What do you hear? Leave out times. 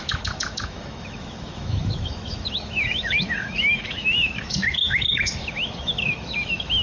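Lesser shortwing (sikatan londo) singing in bursts of quick, high, twittering phrases separated by short pauses.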